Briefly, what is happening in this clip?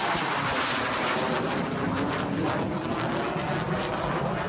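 A low-passing fighter jet.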